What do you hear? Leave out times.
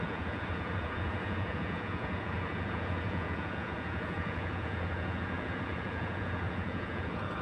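A boat's engine running steadily on board, a constant low drone that does not change in level.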